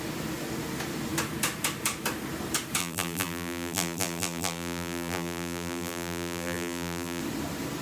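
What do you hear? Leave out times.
Steady drone of a commercial kitchen's ventilation fan.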